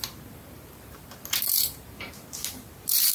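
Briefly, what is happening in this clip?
Ratchet wrench clicking in short bursts with pauses between them as it turns the rocker arm adjusting nuts, setting the valve lash on hydraulic lifters.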